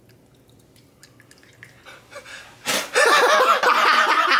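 A person laughing loudly, starting about three seconds in after a quiet stretch of room noise.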